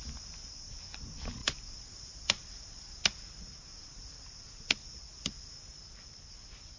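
Blade chopping at the woody stem of a wild eggplant shrub near the ground: about five sharp chops at irregular intervals, with a few fainter taps between them. A steady high insect hum runs underneath.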